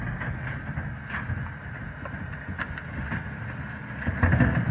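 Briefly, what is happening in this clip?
Loadmaster rear-loader garbage truck running, its engine going steadily while the hydraulic packer blade cycles through the hopper.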